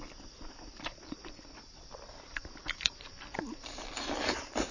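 Close-up eating sounds: fingers working food on banana leaves, then biting and chewing mouthfuls of smoked pork, with scattered wet smacks and clicks and a denser stretch of chewing about four seconds in.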